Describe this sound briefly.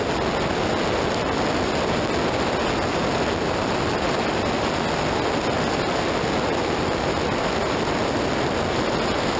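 Steady rushing wind and wet-road tyre noise from a vehicle moving at speed in the rain, picked up by an action camera mounted low on the bodywork. The noise holds an even level throughout, with no distinct engine note.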